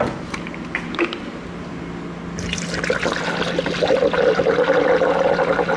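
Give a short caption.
A few clicks and knocks of handling.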